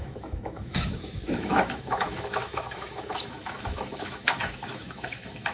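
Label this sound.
water tap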